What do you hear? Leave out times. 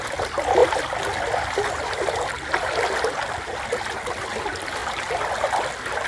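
Shallow river water running steadily over rocks and a small riffle.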